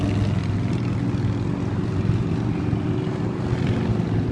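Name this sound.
motorcycles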